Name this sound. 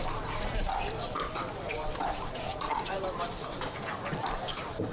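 pickleball paddle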